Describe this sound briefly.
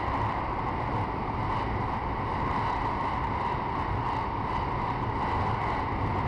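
JR Shikoku 5000 series electric train running at speed, heard from inside the leading car: a steady rumble of wheels on rail.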